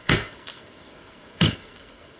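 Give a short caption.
An axe chopping into a fallen log.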